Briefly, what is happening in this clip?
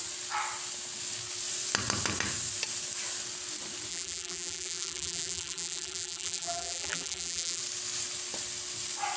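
Vegetables and tofu sizzling in a pan as they are stirred.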